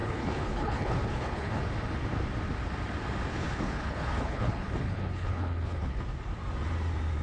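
Motorcycle riding along a country road: engine running under heavy wind rumble on the camera's microphone. An oncoming car swishes past about three and a half seconds in, and the sound drops a little near the end as the bike slows for a junction.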